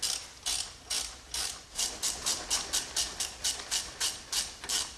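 Ratchet wrench clicking as it tightens the front brake caliper bolts, a steady run of about four sharp clicks a second.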